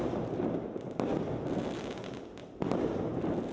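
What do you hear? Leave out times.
Firework barrage cake (42-shot) firing its shots: a couple of small pops.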